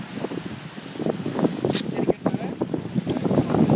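Wind buffeting the microphone, with low voices in the background and a short hiss about halfway through.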